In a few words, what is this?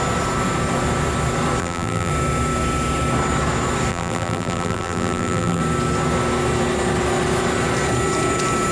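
machinery hum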